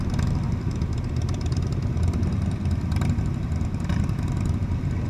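Motorcycle engines running at low speed as a group of bikes rolls slowly along, a steady low rumble from the rider's own sport bike and those just ahead.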